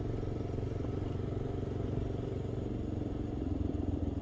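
Honda NX400 Falcon's single-cylinder engine running steadily as the motorcycle cruises along a street, with a constant rush of wind and road noise.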